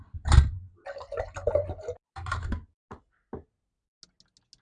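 Handling noise from a Fellow electric gooseneck kettle being touched and moved on its base: uneven rubbing and knocking for about three seconds, then two short clicks, and faint light ticks near the end.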